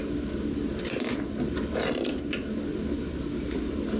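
A few short clicks and scrapes as the identifier's sample hose is disconnected from the A/C low-side service port, over a steady low hum.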